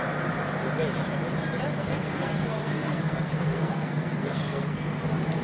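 Audience noise in a large hall: many voices murmuring and calling out at once, over a steady low hum.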